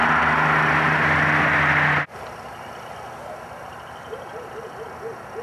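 Ford Probe GT's aftermarket exhaust running at a steady, unchanging note, then cutting off suddenly a little over two seconds in. After that, a quiet background with a few faint, short chirps.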